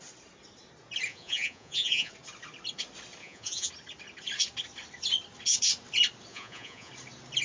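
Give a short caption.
Budgerigars chirping: many short, sharp chirps in quick, irregular runs, one after another.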